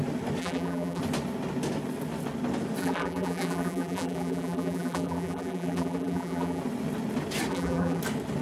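Scattered clicks and small knocks of a heated palette knife being worked into the hide-glued seam between a double bass's back and ribs to part the joint, with one sharp crack about three seconds in. A steady low hum runs underneath.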